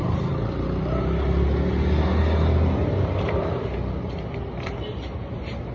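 A motor vehicle's engine running, loudest about one and a half to two and a half seconds in, then fading. A few short scrapes of a broom and dustpan come in the second half.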